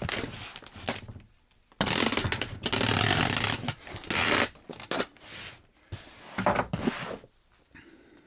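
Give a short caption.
Packing materials and a cardboard box being handled.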